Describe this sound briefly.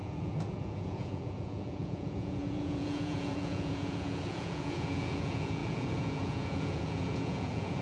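Train running along the line, heard from the driver's cab: a steady rumble of running gear and track noise with a low hum.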